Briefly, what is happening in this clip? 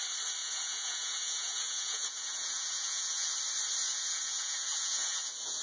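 Plasma cutter cutting quarter-inch steel plate.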